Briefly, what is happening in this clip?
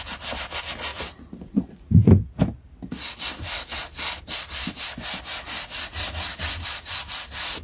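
A wooden-backed bristle brush swept briskly back and forth over the page edges of a stack of old paperbacks to dust them, in runs of quick, even, hissing strokes with short pauses between. A couple of dull thumps come as the books are handled.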